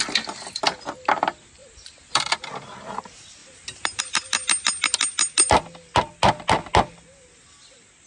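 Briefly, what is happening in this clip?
Broth and cooked sheep's head and trotters pour from a large aluminium pot onto a metal serving tray, the metal pot knocking and clinking against the tray.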